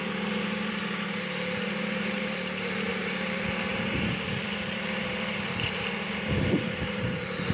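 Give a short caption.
Engine-driven concrete pouring equipment running loud and steady at an even pitch.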